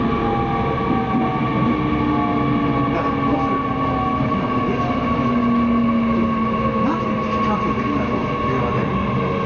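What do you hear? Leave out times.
Running sound of an E501 series electric train heard inside the car: steady wheel and rail noise with the whine of the traction motors and inverter.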